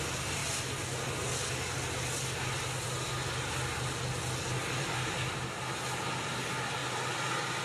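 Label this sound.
diesel locomotive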